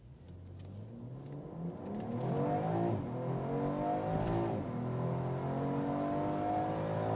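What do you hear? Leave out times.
Alpina B4 Gran Coupé's twin-turbo straight-six (the BMW M3 engine) accelerating hard under full throttle through the eight-speed ZF automatic in Sport Plus.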